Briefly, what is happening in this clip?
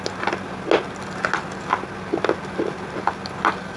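Biting and chewing of fired clay diya pieces dipped in red clay paste: irregular sharp crunches, some in quick clusters with quieter gaps between.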